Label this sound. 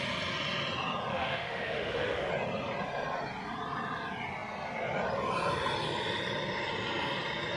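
gas torch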